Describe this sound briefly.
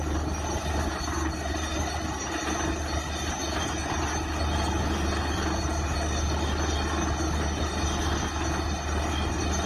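DTH borewell drilling rig running steadily while drilling rock: a loud, unbroken drone of its diesel engine and air compressor driving the down-the-hole hammer.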